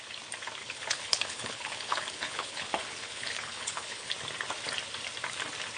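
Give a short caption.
Chicken wings deep-frying in hot oil in a wire basket in an electric deep fryer: a steady, dense bubbling crackle.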